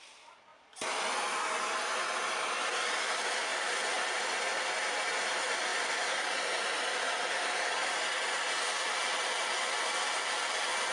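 MAPP gas hand torch burning with a steady hiss as its flame heats a steel tube for brazing; the hiss starts suddenly about half a second in and stops suddenly near the end.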